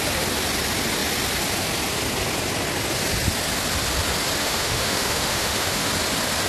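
Waterfall: falling water rushing in a steady, even wash of noise.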